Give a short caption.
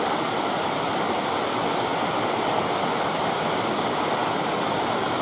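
Steady rushing, water-like noise throughout.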